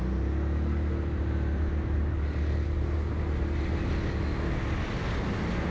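Yamaha R6 sport bike's inline-four engine with an Akrapovic exhaust, opening up at the start and then holding a steady note under way, over wind and road noise. The pitch rises a little near the end.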